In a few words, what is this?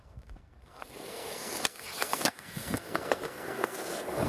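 skateboard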